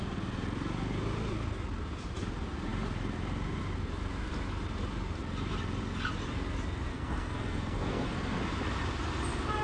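Motorcycle engine running steadily at low speed, heard from on the bike. A short vehicle horn beep sounds near the end.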